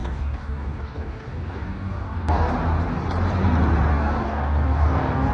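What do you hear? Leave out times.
Passing road traffic.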